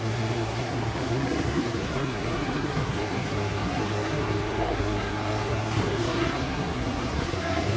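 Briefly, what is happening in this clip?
A field of IMCA Modified dirt-track race cars running at speed around the oval, their V8 engines blending into one steady racket.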